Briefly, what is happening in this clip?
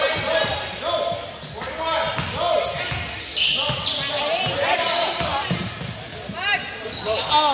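Basketball game in a reverberant gym: the ball bouncing on the hardwood, sneakers squeaking and players' and spectators' voices.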